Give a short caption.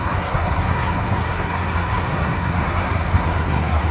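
Boom truck's engine running steadily at a constant speed while its crane holds the truss aloft.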